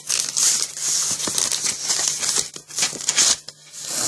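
Packaging crinkling and rustling in irregular bursts as spiral-bound workbooks are handled and lifted out of a cardboard box.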